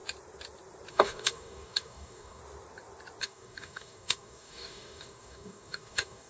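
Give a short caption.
Small steel parts of a Sturmey-Archer S5C internal gear hub clicking and clinking as they are handled and fitted onto the hub axle on a workbench.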